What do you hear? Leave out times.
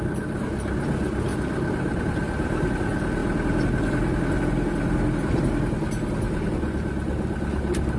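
Dump truck's diesel engine running steadily as the truck drives over rough, rutted dirt, with scattered short rattles and knocks.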